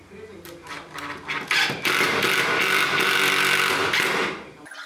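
Cordless drill-driver running into a wooden frame: a few short starts, then it runs steadily for about three seconds before stopping.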